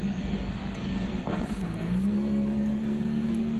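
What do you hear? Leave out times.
Maserati MC12 race car's V12 engine passing close by under throttle. The engine note holds steady.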